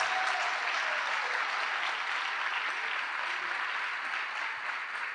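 Congregation applauding steadily, the clapping fading out near the end.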